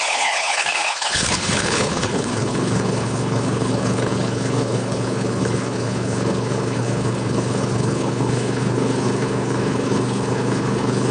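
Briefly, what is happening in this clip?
A Chrysler 361 big-block V8 being started for the first time on a run stand.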